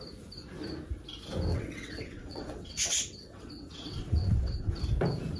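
A cricket chirping steadily, about three high chirps a second, with faint rustling of a coconut-fibre nest being handled and one brief louder rustle about two and a half seconds in.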